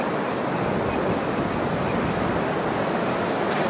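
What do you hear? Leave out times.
Steady rush of a mountain river flowing through the gorge below.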